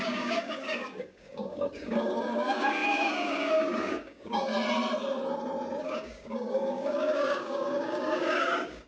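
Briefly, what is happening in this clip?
A sow squealing loudly as she is handled and made to get up: about six long squeals in a row, separated by short breaks.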